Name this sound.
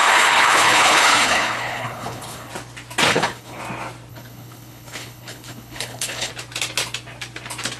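heat gun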